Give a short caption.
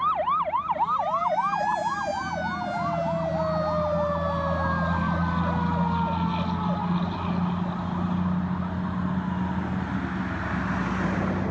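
Sirens of several fire engines and a tower ladder truck responding, overlapping.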